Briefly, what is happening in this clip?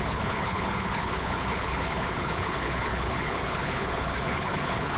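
Engine of a Roadtec RX-45 cold milling machine running steadily as the machine drives forward onto a lowboy trailer, with a steady whine throughout.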